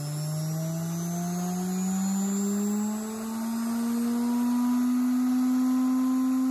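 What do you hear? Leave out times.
Washing machine universal motor running off a triac (SCR) speed controller.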